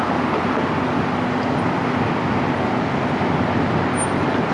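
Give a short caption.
Steady rumble of distant traffic noise with no distinct event standing out.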